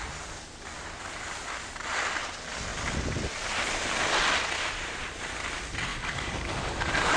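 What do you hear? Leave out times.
Wind rushing over the microphone of a camera carried by a skier going downhill, with skis hissing and scraping over packed snow.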